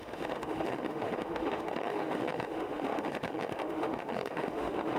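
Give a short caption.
Steady rumble and rush of a road bicycle on the move, with tyres on tarmac and wind over the camera's microphone.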